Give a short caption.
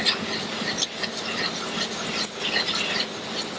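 Carrots glazing in butter in a small stainless-steel saucepan as it is swirled on the hob: the butter sizzles and crackles while the carrots slide and scrape around the pan, over a steady low hum.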